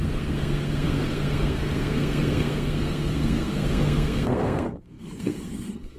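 Motorcycle cruising at a steady speed: loud wind rush on the microphone with a steady engine drone underneath. About four and a half seconds in it cuts off abruptly to a much quieter background with a couple of faint knocks.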